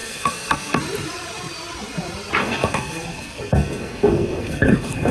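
Irregular sharp wooden knocks and clacks as chisels and a hardwood block are handled and set down on a concrete floor. Three quick knocks come about half a second in, then scattered clacks.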